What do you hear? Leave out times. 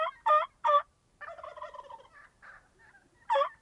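Wild turkeys calling.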